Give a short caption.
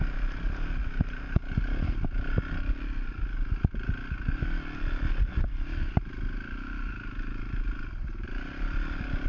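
Yamaha enduro motorbike engine running hard and revving up and down as the bike is ridden through mud and ruts, with clatter from the bike over the rough ground.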